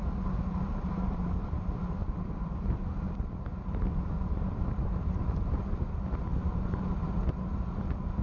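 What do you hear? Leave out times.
Steady wind rush over a bike-mounted action camera's microphone on a road bike travelling at about 27 mph, with tyre and road noise underneath.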